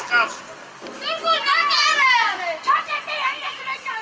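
Children's high-pitched voices shouting and calling out during a youth football match, in a few bursts, loudest about two seconds in.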